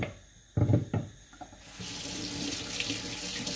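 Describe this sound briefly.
A few knocks.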